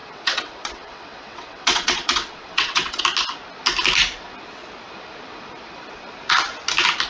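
Computer keyboard typing in short, irregular bursts of keystrokes. A pause of about two seconds comes before a final flurry of keys near the end.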